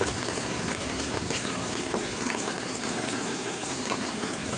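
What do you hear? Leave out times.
Water drops pattering on leaves and ground in wet undergrowth, a steady soft hiss with scattered ticks and a few sharper single drops.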